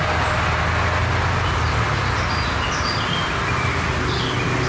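Outdoor ambience: a steady low vehicle rumble, with small birds chirping now and then.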